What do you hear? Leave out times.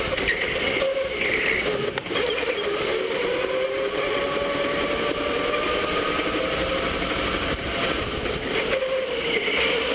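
Electric go-kart motor whining under a steady rush of noise.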